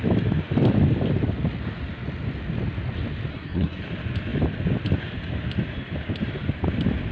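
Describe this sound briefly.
Wind rushing over the microphone of a camera mounted on a moving bicycle: a loud, gusting rumble that rises and falls as the bike rides along.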